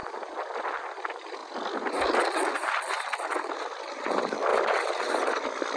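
Dry grass crackling and rustling close against the microphone, a dense scratchy noise that swells and eases without letup.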